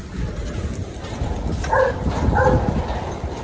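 Doberman giving two short, pitched barks about two seconds in and again just after, over a low rumble on the phone's microphone.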